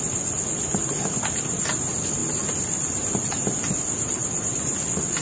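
Night insects trilling steadily at a high pitch, with sparse soft crackles and pops from a wood fire's embers.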